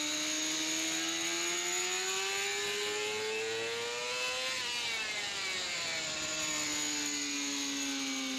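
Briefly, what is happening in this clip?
Race motorcycle engine at full track pace.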